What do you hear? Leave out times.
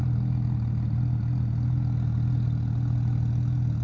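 Tuned Audi S4 B5 with a Hannover Hardcore-built RS4 twin-turbo V6, idling steadily and loudly.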